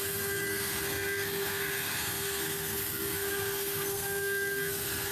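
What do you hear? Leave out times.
CNC router's water-cooled spindle running at high speed while carving a board: a steady high whine over the hiss of the cutter, swelling and easing gently as the tool moves.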